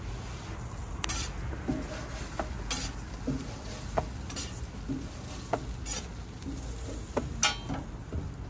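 Street-stall toast cooking on a flat griddle: a metal spatula clinks and scrapes at irregular moments, about a dozen times, over a faint sizzle and a steady low hum.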